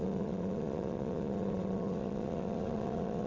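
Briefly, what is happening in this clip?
Keihan electric train standing at the platform, its underfloor equipment giving a steady multi-tone hum.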